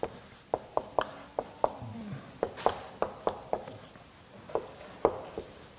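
Marker writing on a whiteboard: a string of short, sharp squeaks and taps, a few a second, one for each pen stroke, with a brief pause near the middle.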